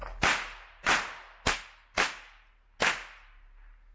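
Small stick firecracker going off: five sharp bangs about half a second apart, each dying away quickly, the last a little under a second after the fourth.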